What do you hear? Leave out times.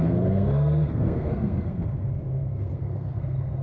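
Yamaha XSR900's inline three-cylinder engine pulling hard several times, its note rising with each pull and dropping at each gear change.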